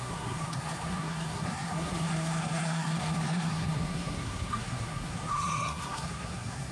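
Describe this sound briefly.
Road traffic passing: a continuous low rumble.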